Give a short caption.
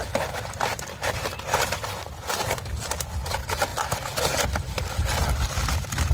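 Aluminium foil and newspaper wrapping around a roasted sweet potato crinkling faintly as it is handled, in many short crackles.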